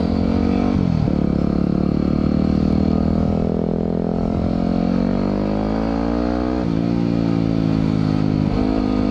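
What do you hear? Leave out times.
2010 Yamaha WR250R's single-cylinder four-stroke engine running under way, heard from the rider's helmet.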